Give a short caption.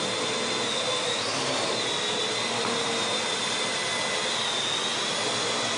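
Parrot AR.Drone quadcopter in flight: its four electric motors and propellers give a steady high whine over a hiss.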